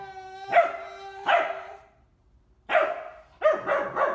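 Ten-week-old Bernese Mountain Dog puppy barking: two barks, a pause of about a second, then a quick run of about five more.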